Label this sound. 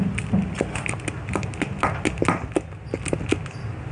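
powder bottle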